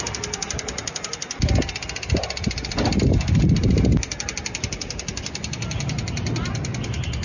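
Rear freewheel of a geared bicycle ticking rapidly and evenly as the rear wheel spins freely: the pawls clicking, until the ticking stops abruptly near the end. Bursts of low rumble sound over it in the middle.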